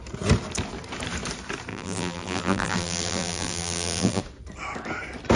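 Cardboard boxes rustling and scraping as a boxed RC crawler truck is worked out of its shipping carton. Near the end come two loud thunks of the box being handled.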